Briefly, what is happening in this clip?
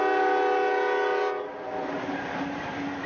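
Norfolk Southern freight locomotive's air horn sounding a steady chord in several blasts.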